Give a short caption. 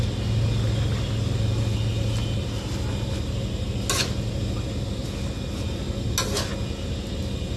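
Squid and basil leaves being stir-fried in a wok: a steady sizzle under the food.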